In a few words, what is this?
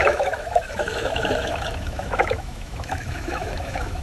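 kayak paddling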